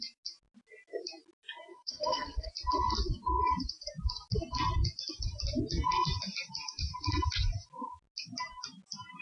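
Pages of a sticky-note flipbook riffling past a thumb: a faint run of rapid paper clicks. They are sparse at first, come thick and fast through the middle, and thin out near the end.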